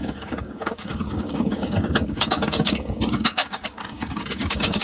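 Hand screwdriver driving in a screw, giving runs of small sharp clicks that come thicker in the second half.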